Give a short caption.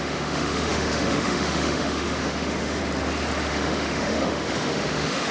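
Wind on the microphone and choppy river water lapping against a seawall.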